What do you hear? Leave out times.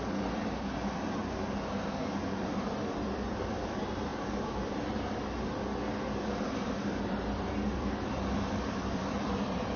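Handheld gas blowtorch burning with a steady, loud rushing hiss of flame.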